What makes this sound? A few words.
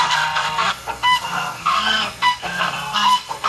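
goose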